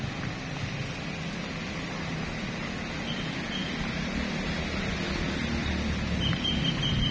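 Outdoor ambience with a steady low rumble, with a few short high chirps about halfway through and again near the end.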